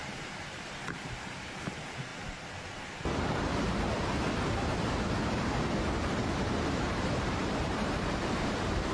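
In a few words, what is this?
river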